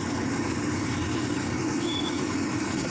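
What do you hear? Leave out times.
Steady street noise: a continuous hiss with traffic running behind it, holding an even level without any distinct knocks or breaks.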